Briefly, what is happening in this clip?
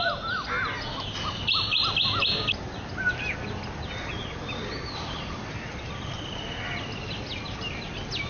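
Several birds calling.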